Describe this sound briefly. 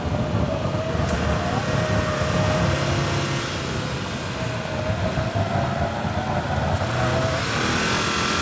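2014 Subaru Forester XT's turbocharged 2.0-litre flat-four running hard at track speed, heard from inside the cabin as a steady mix of engine and road noise.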